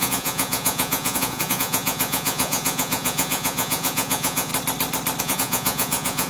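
Sachs two-stroke moped engine running steadily with an even, rapid pulse, then cut off about six seconds in. It runs on an original Bing carburettor with a size 50 main jet; the carburettor was the cause of the earlier failure to run.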